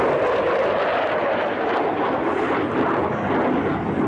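Jet noise from a McDonnell Douglas F-15C Eagle's twin turbofan engines as it flies a display pass: a loud, steady rush.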